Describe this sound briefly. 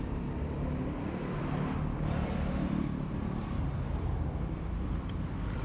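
Steady road traffic noise, with a car engine running close by.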